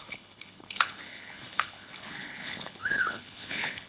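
Cat eating dry kibble from a metal bowl: faint, scattered crunches and clicks, with a short high squeak about three seconds in.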